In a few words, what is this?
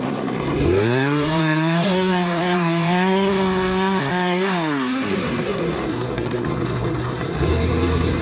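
chainsaw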